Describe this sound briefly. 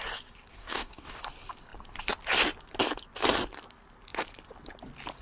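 Close-up eating sounds: biting, chewing and tearing sticky braised pork with gloved hands, in irregular wet clicks and smacks.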